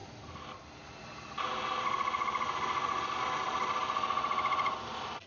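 Grizzly G0752Z metal lathe spinning at about 870 RPM while a carbide insert faces the shoulder of a steel shaft. The cut starts about a second in as a loud, pitched, fast-pulsing ring, runs for about three seconds, and the lathe then winds down and stops near the end.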